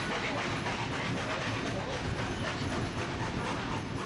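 Steam-hauled heritage train behind NSW C36 class locomotive 3642, heard from an open carriage window as it rolls slowly out of a station: a steady rumble with a repeated clatter from the wheels and running gear.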